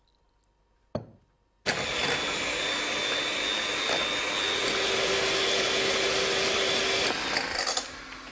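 Electric mixer whipping double cream with sugar and limoncello: after a single knock, the mixer starts abruptly about one and a half seconds in, runs steadily with a high whine for about five seconds, then stops, followed by a few light clinks.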